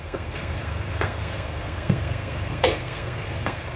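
A few light clicks and taps, the loudest about three seconds in, from handling an acoustic guitar's string and bridge pin during restringing, over a steady low hum.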